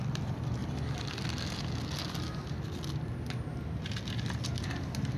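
A cat crunching dry kibble off a plastic chair seat, with the pellets clicking on the plastic as they are tipped from a metal scoop: many small irregular clicks and crunches over a steady low hum.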